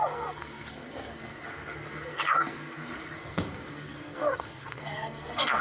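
Young partridges (Irani teetar) giving short, sharp calls, four in all; the loudest come about two and a half seconds in and near the end. A steady low hum runs underneath.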